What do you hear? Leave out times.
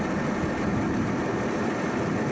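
Case IH Maxxum MX170 tractor's Cummins diesel engine running steadily.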